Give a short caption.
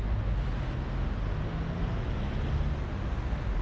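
Car driving on city streets: steady engine and tyre rumble.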